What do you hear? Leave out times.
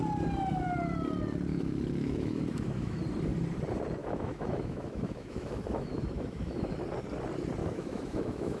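Steady rumble of wind on the microphone and the engine of a Honda Click 125i scooter being ridden.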